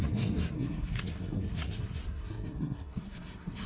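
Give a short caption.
Wind buffeting the microphone as an uneven low rumble, with the rustle and scuff of gloved hands handling a small lead object and of clothing.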